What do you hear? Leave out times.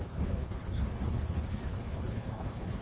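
Outdoor background noise: a low, uneven rumble that swells and fades, with a faint, steady, high-pitched pulsing tone above it.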